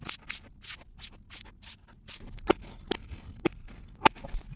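Kinetic sand being cut with a knife blade, making a run of crisp, crunchy strokes about three a second. A few louder, sharper crunches come near the end.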